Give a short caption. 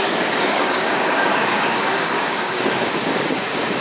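Steady mechanical drone with a rushing noise, running evenly without breaks or sudden sounds.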